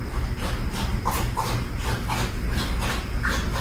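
Cats giving a few faint, short mews, two close together a little over a second in and another near the end.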